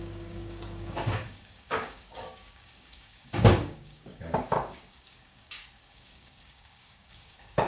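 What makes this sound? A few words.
kitchenware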